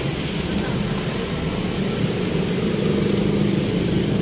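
Steady background din of a busy market, with a low, even hum underneath.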